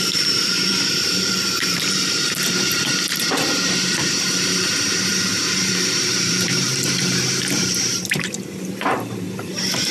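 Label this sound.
water tap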